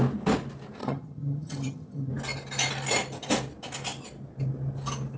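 Light clinks and knocks of a spoon and small dishes being handled as food is scooped into a small dish, irregular and a few a second, over a faint low steady hum.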